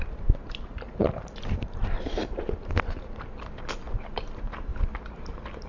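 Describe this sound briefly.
A person chewing and biting raw salmon slices topped with fish roe, close to a clip-on microphone: irregular wet smacks and sharp clicks of mouth sounds.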